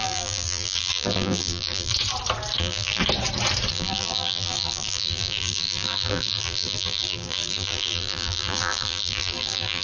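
Brown sugar bubbling and sizzling in a hot pan on the stove: a steady, fine crackle, with a soft knock about a second in.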